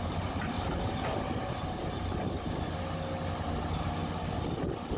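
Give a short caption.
SANY SY215C hydraulic excavator's diesel engine running steadily under load through a dig, swing and dump cycle, with a higher steady whine over the low engine hum. Sharp knocks and clunks come now and then as the bucket digs and drops soil into the dump truck's bed.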